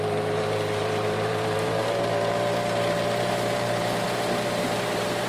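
Outboard motor of a coaching launch running steadily, its pitch rising slightly about two seconds in.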